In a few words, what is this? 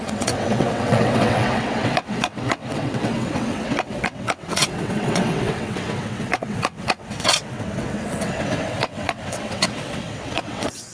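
wood chopping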